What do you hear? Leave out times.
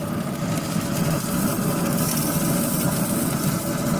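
Open pellet grill running with a steady hum, with meat sizzling on the hot grate.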